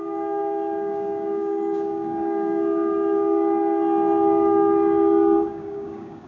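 Diesel locomotive air horn sounding one long chord of several notes, held for about six seconds and growing slightly louder before cutting off, with a short fading tail.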